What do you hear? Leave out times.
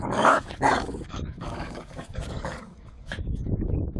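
Small fluffy dogs growling and barking excitedly close to the microphone.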